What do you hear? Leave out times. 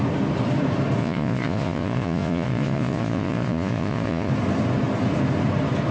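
Steady low kitchen rumble running throughout.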